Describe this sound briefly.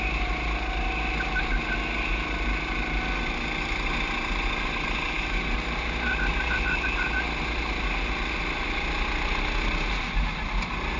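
Racing go-kart engine heard from onboard, running hard with its note dropping and climbing again a few times through the lap, over a steady rush of noise.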